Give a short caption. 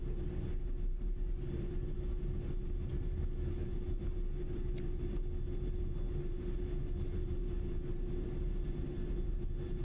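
Airliner cabin noise while taxiing.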